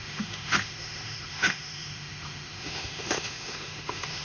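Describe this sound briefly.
Irregular sharp snaps and crackles of oil palm fronds as a long-pole harvesting sickle is worked into the palm crown, with leaves rustling between them.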